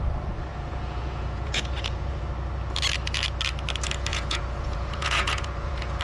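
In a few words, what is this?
footsteps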